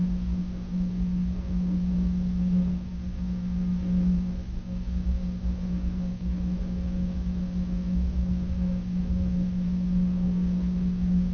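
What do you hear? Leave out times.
A loud, steady low-pitched electrical hum: one unbroken droning tone with faint higher overtones.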